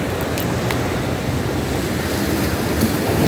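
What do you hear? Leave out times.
Choppy sea waves washing onto the shore, with wind on the microphone.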